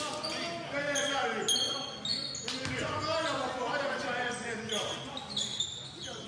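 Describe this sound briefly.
Several men shouting trash talk over one another in a gym, with a few sharp knocks among the voices.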